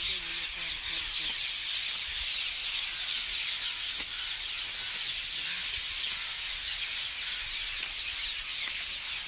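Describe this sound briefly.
Dense chorus of many birds calling and chattering at once from the trees, a steady shrill mass of overlapping calls with no single bird standing out.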